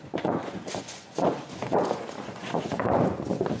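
A large, heavy paper shopping bag of thick, dense paper being handled and pulled open: a run of stiff paper crackles and rustles with a few dull thumps.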